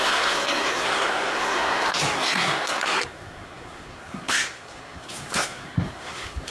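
A steady hiss with a couple of loud knocks, cutting off abruptly about three seconds in. Then about five sharp, separate knocks and clatters of loose wooden boards and broken plaster on a bare floor.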